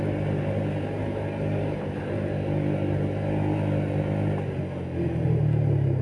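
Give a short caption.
Yamaha Vega underbone motorcycle's single-cylinder four-stroke engine running steadily while it carries a load uphill.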